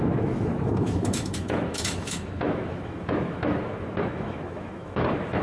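Distant fireworks going off: about ten sharp bangs at uneven intervals, with a patch of crackling about one and a half seconds in.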